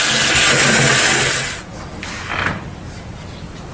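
Tap water running hard into a sink, a steady rush with a thin high whistle, shut off a little under two seconds in.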